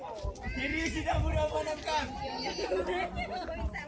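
Indistinct chatter of several people's voices, no words clear, with a low rumbling underneath.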